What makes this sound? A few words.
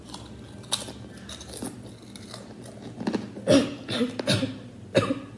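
chewing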